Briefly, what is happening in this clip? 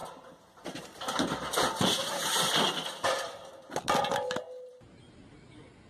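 Electric motor of a corded ladder lift whining steadily in two short runs as it raises a glass window panel.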